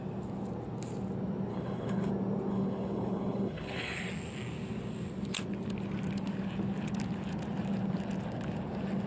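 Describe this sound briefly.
A steady low hum in quiet lakeside background.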